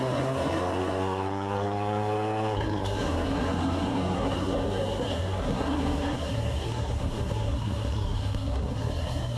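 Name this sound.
motorcycle engine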